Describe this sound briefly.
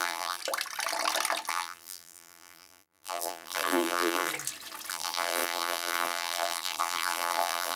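A man urinating into a toilet bowl.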